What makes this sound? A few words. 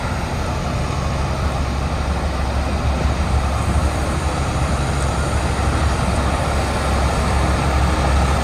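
fire truck engine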